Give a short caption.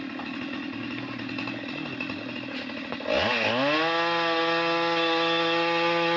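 Petrol chainsaw idling.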